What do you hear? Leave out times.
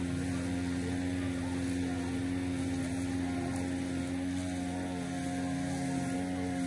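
A steady mechanical hum from a machine running at a constant speed, made of several held tones with no change in pitch or level.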